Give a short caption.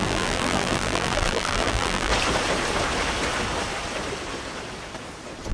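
Ocean surf.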